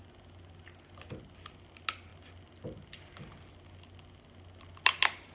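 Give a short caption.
Close-miked eating of snow crab meat: soft mouth and chewing sounds over a faint hum.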